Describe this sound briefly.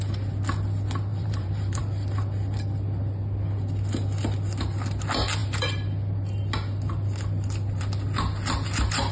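A knife cutting through crisp baked yufka pastry, with a run of crackles and metal clinks and scrapes against the glass baking dish.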